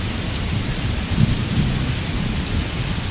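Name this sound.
thunderstorm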